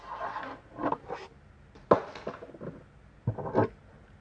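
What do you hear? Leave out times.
Hard plastic toy figures clicking and knocking together as they are handled, in a run of short, irregular knocks.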